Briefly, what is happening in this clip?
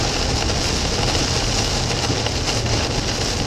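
Torrential rain beating on a car's roof and windshield, heard from inside the cabin, over a steady rush of tyres on a flooded road. The noise is loud and even throughout, with a dense patter of drops.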